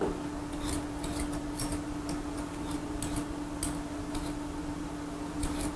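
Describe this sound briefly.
Vegetable peeler (econome) scraping the skin off a raw potato.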